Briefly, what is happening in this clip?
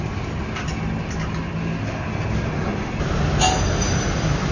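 Hand-cranked gear mechanism of a kinetic automaton sculpture running.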